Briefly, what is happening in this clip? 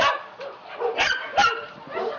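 A dog barking in short, sharp yips, about eight in an uneven series, with fainter whining between them.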